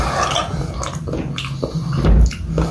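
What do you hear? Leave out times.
A person chewing a mouthful of raw fish sashimi, close to the microphone: soft, scattered wet mouth clicks and smacks.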